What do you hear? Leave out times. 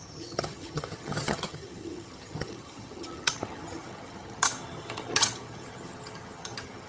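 Irregular light clicks and taps of multimeter test probes and leads being handled against a TV circuit board. A few sharper clicks stand out.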